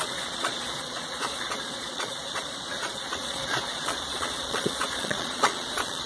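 Squirrel gnawing and cracking palm fruit: faint, irregular sharp clicks, a few louder ones toward the end, over a steady outdoor hiss.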